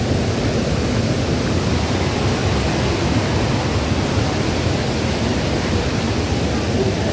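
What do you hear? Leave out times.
Rushing water of a cascading mountain stream or waterfall, a steady, loud, even noise.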